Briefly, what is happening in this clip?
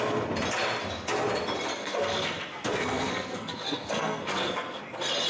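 Glass bottles and jars crashing and clinking as they are tossed by hand into the sorting compartments of a glass-collection truck.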